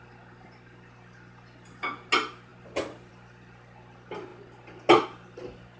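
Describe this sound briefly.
Irregular sharp clinks of hard objects knocking, about nine in all, some in quick pairs, over a faint steady hum.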